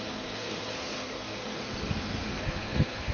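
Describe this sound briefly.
The many fans of a running gaming PC, large 200 mm case fans among them, making a steady whooshing hum. A few short thumps stand out.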